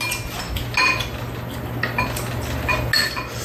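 Metal spoons clinking and tapping against bowls as people eat. There are two louder ringing clinks, one about a second in and one about three seconds in, among lighter taps.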